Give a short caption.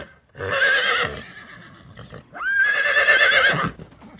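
Horse neighing: five whinnies in a row with a quavering, shaking pitch, the fourth quieter than the rest.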